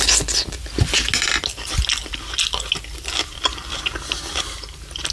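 A person chewing a mouthful of Greek salad, crisp lettuce crunching in short, irregular bites.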